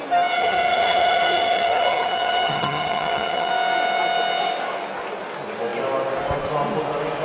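Basketball arena game horn giving one long, steady blast of about four and a half seconds, starting about half a second in, over crowd murmur. Faint voices follow once it stops.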